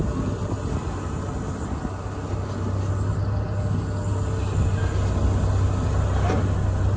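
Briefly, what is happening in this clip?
Excavator's diesel engine running steadily with a deep hum while the bucket is held still.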